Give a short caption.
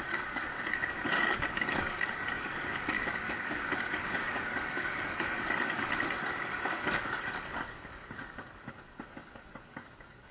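Summer toboggan sled running down a stainless-steel trough track, a steady rattling clatter with a high hum.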